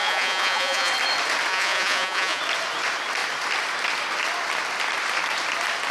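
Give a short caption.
Audience applause.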